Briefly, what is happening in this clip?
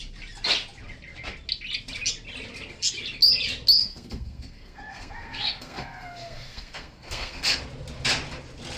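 Small cage birds flapping and fluttering their wings in an aviary, with a lot of high chirping chatter. The birds are stirred up by branches being set into their cage, and twigs brush and knock against the wire mesh.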